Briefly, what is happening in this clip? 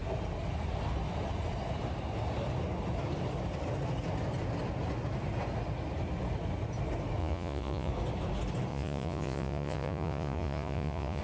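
Empty iron-ore gondola cars of a long freight train rolling past close by. The steel wheels run steadily on the rails, with clicking as they pass over the track.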